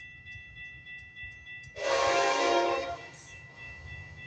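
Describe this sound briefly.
Grade-crossing warning bell ringing steadily with regular strikes.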